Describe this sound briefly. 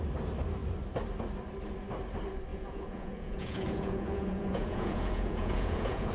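Hankai Tramway Mo 161-class tram running along the track, its nose-suspended (tsurikake) traction motors and gears droning steadily over the rumble of the wheels on the rails, heard from inside the car.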